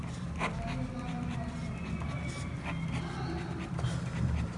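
Pen scratching on paper in short strokes as a chemical structure diagram is drawn, faint.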